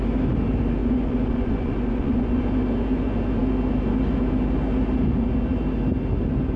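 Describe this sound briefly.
Steady drone of a moored ferry's machinery, a low even hum with a strong steady tone that does not change.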